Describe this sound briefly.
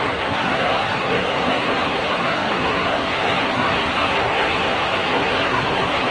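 A loud, steady rushing noise, even and unchanging throughout.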